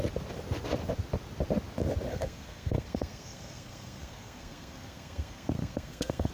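Small ripples lapping at the pebbly edge of a calm lake, making irregular soft gurgles and plops. They come in clusters, with a quieter stretch in the middle.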